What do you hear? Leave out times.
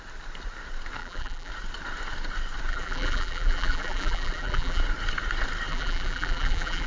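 Mountain bike riding fast down a dirt woodland trail: wind buffeting the microphone with a low rumble, over a steady rushing rattle of tyres and bike, with occasional sharp knocks from bumps.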